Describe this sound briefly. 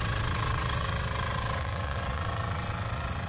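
One-ton mini excavator's engine running steadily while the machine works its tracks and boom over mounds of earth.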